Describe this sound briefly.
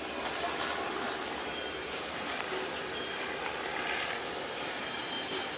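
Wheels squeaking and squealing as a light monoplane is pushed by hand on a tail dolly.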